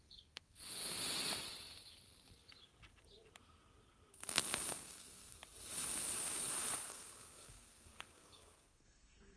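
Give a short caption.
Freshly wicked fused clapton vape coil sizzling and crackling as it is fired in bursts.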